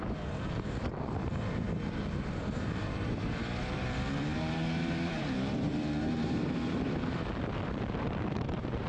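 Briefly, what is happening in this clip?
Honda CRF450RL's single-cylinder four-stroke engine running hard at speed, with heavy wind noise on the microphone.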